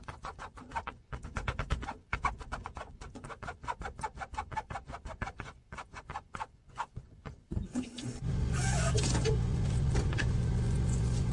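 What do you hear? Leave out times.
A spoon tearing konjac into pieces on a cutting board: quick, irregular small clicks.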